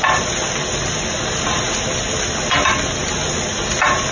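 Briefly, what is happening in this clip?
Food sizzling steadily in a hot pan on the stove, with several sharp clinks of a utensil against cookware.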